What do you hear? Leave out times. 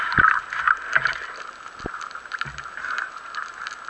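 Underwater sound heard through a waterproof action camera's housing: a steady muffled hiss with scattered clicks and knocks from handling the speargun and the speared grouper.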